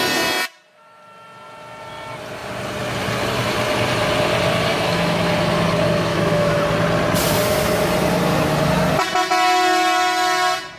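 A truck horn sounding and cutting off sharply just under a second in. Then a truck's engine running, growing louder over a few seconds and holding steady. Near the end come a few quick toots and a horn blast of about a second and a half.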